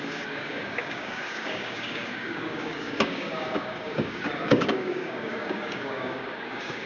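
Two sharp clicks about a second and a half apart as someone gets into a Toyota Aygo X's driver's seat and handles the seat and steering wheel.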